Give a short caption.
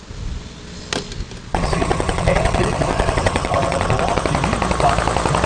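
Bell UH-1 Huey helicopter hovering.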